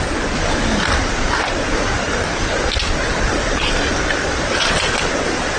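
Wooden folding camp table being opened out: its metal hinges and wooden legs give a series of sharp clicks and knocks as the frame unfolds, over a steady outdoor hiss.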